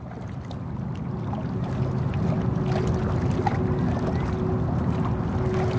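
Ambience of a boat on open water fading in gradually from silence: a low rumble with a faint steady hum, water lapping and scattered small clicks.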